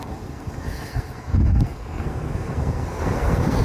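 Wind buffeting the microphone as a low rumble, with one stronger gust about one and a half seconds in.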